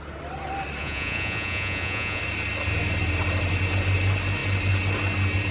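Small electric fan motor spinning up over about a second after its shaft is flicked by hand, then running steadily with a low hum and a high whine. A motor that runs only when helped to start could have a defective starting capacitor.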